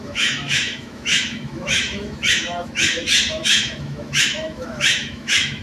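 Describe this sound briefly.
Dog crunching kibble.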